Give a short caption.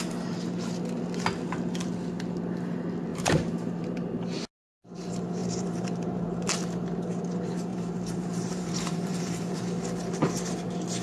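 Rose petals being pulled off the flower heads by hand, soft rustling and tearing with a few sharp clicks.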